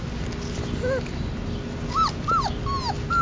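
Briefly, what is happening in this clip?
A litter of three-week-old Basset Hound puppies crying and whimpering for their mother: many short, high-pitched cries that overlap.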